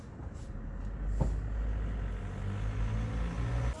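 A car's engine, a low steady rumble that grows louder as the vehicle comes close down the alley. There is one short click about one and a half seconds in.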